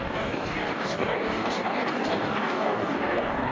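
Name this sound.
jet aircraft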